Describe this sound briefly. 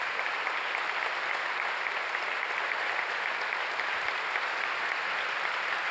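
A large audience applauding: dense, continuous clapping from hundreds of hands that holds steady without a break.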